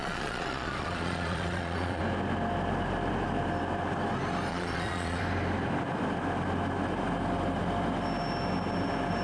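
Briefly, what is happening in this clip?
Diesel multiple-unit trains, among them a First Hull Trains Class 180, running at the station platforms with a steady engine drone and a constant hum.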